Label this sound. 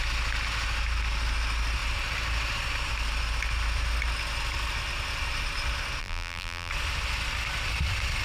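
kart engine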